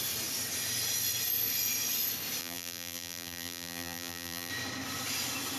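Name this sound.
freight train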